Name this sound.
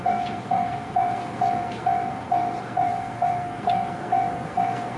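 crossing bell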